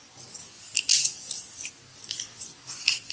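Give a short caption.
Handheld multi-prong head-scratcher massager drawn through curly hair, giving a faint, irregular crackle of short scratchy rustles as the prongs rub the hair and scalp.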